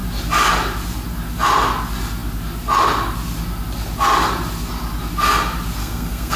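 A man breathing hard during bodyweight squats: short, forceful exhales, six of them about a second and a quarter apart, one with each squat.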